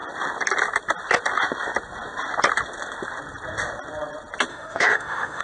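Airsoft guns fired in single shots: four sharp cracks, the first two about a second apart and the last two close together near the end.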